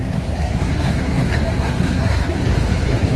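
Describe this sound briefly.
An engine running steadily, a low even drone.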